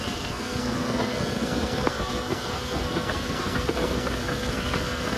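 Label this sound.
motorboat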